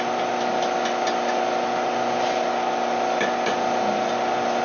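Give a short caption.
Steady machine hum made of several fixed tones, with faint, scattered light clicks and ticks over it; no hammer blows.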